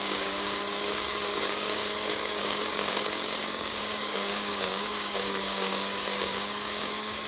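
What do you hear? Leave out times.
A cordless mini chainsaw (JPOWTECH, 21-volt battery) running and cutting through a thick branch. A steady electric motor hum sits over the noise of the chain in the wood.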